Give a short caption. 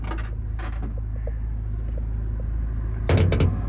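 A car's hood latch releasing and the hood being opened.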